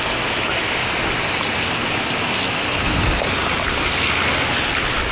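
Steady outdoor background hiss, with a few faint clicks as the smart glasses and their wrapping are handled.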